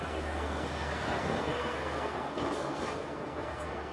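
Hong Kong double-decker electric tram running on street rails: a loud, steady rumble and rattle of its wheels and running gear.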